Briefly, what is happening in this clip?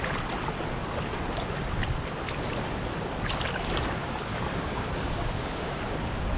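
Sea water sloshing and lapping around a person wading waist-deep, under a steady low rumble of wind on the action camera's microphone.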